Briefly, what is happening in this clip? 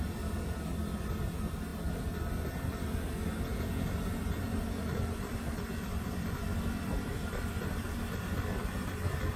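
Yamaha Mio scooter under way at a steady speed. Its small single-cylinder engine runs with a constant drone, under a steady rumble and rush of tyres and air on rough, cracked concrete.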